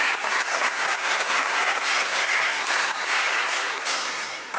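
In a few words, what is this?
audience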